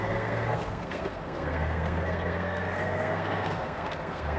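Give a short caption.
BMW E21 323i's straight-six engine pulling away and accelerating up through the gears.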